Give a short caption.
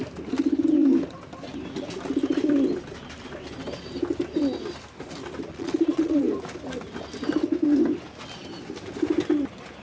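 Racing pigeons cooing over and over in their loft: low, rolling coos from several birds, coming in regular bouts in the later part, with a few short knocks along the way.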